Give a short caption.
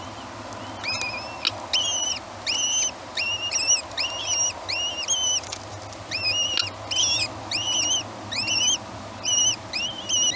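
Common kestrel chicks begging while being fed.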